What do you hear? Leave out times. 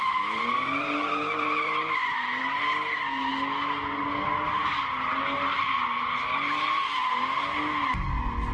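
Car tyres screeching as a BMW drifts.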